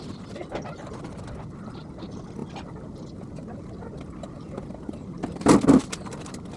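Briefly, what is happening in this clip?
Hand-washing of a motorcycle wheel: wet cloth and water sounds over a steady low background.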